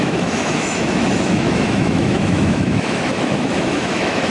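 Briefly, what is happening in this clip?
Freight cars of a BNSF manifest train rolling past, a steady noise of steel wheels on rail.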